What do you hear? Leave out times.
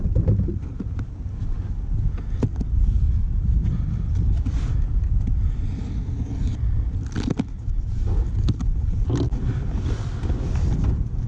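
Cardboard boxes being cut open with a knife and handled: repeated scraping, crackling and rustling of cardboard over a steady low rumble.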